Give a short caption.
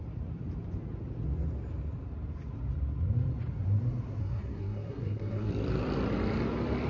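Road traffic going by on a city street, a steady low rumble.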